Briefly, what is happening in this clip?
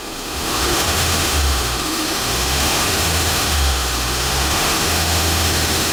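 Toyota 2AZ-FE 2.4-litre four-cylinder engine of a 2006 Highlander running warm at idle.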